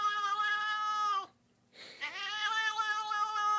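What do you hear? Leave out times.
A cat giving a weird meow.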